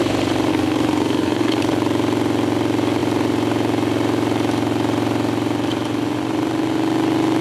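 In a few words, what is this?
motorcycle engine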